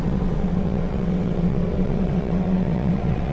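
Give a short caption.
Diesel engine of a heavy machine running steadily.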